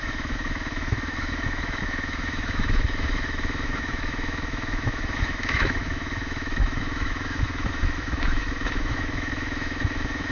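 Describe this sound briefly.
Dirt bike engine running while riding down a rough dirt trail, with frequent knocks and rattles from the bike going over bumps.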